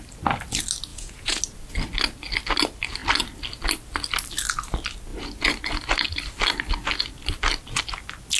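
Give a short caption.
Close-miked chewing of moist chocolate layer cake: a dense run of wet mouth clicks and smacks as forkfuls are bitten and chewed.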